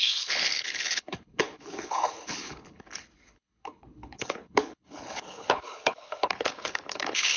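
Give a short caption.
Packaging and containers being handled during a restock: a busy run of crackling, scraping and clicking noises in short bursts, broken several times by sudden stops to silence.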